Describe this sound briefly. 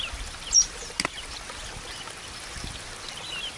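A background nature recording of small birds chirping.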